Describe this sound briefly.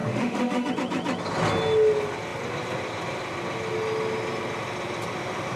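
John Deere 8235R tractor's six-cylinder diesel running under way, heard from inside the cab as a steady engine and drivetrain noise.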